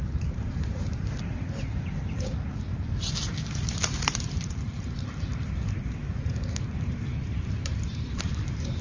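Large kitchen knife cutting and scoring the skin of a raw whole chicken, soft cuts with scattered small clicks and two sharper clicks about four seconds in, over a steady low rumble.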